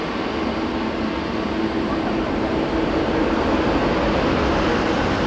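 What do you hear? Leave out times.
Four jet engines of a Boeing 747-400 freighter running as it rolls along the runway after landing.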